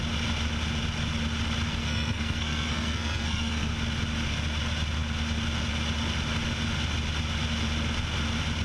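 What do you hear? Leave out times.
Piper Pacer's engine and propeller droning steadily in level flight, with a constant rush of wind noise over the outside-mounted microphone.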